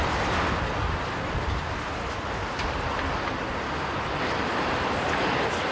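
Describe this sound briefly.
Emirates Airbus A380-861's four Engine Alliance GP7200 turbofans at go-around thrust as the jet climbs away, a loud steady roar with deep rumble, mixed with strong wind buffeting the microphone.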